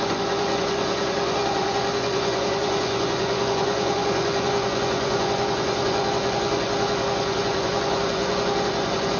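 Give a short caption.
Ford Model T four-cylinder side-valve engine running, first at a slow uneven clatter.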